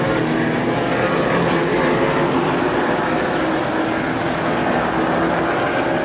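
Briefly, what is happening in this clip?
Super late model race cars' V8 engines running around the track together: a steady drone with several engine tones, their pitch drifting slightly up and down.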